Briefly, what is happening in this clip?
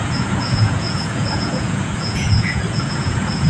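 Crickets chirping steadily at night, a high rhythmic pulse that never stops, over a louder low rumbling noise from the storm.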